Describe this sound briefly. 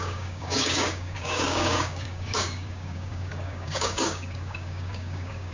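Two people slurping noodles.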